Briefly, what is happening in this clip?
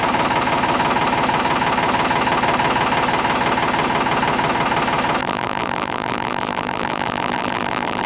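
Ford 555 backhoe's three-cylinder diesel engine starting.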